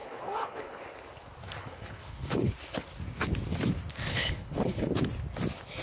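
Footsteps on dry dirt and gravel, starting about two and a half seconds in, a step every half second to a second.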